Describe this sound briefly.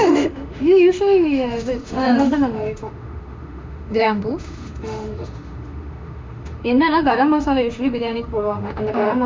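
Speech: people talking, with no other sound standing out above the voices.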